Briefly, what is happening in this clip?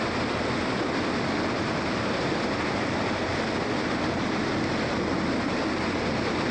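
Steady rush of wind and choppy sea water around a small boat, with wind blowing on the microphone.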